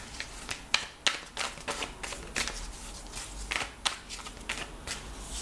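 A deck of tarot cards being shuffled by hand, overhand: an irregular run of sharp clicks and slaps of card against card.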